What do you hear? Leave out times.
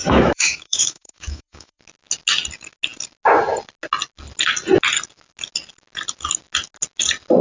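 Close-miked chewing of a soft, syrupy kala jamun: quiet, scattered wet mouth clicks and smacks.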